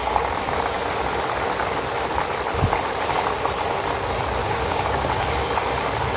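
Hot oil sizzling and bubbling steadily as skewered chicken tikka kebabs deep-fry in a pan, with a single light knock about three seconds in.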